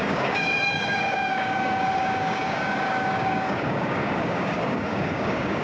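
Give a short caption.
Pair of Class 20 diesel locomotives hauling a train, heard from an open carriage window as a loud, steady rush of engine and wind noise.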